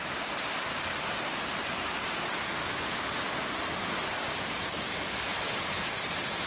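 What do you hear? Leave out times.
Atlantic Ocean surf.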